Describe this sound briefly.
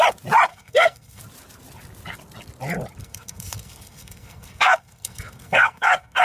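A dog barking in short, sharp barks while two dogs play.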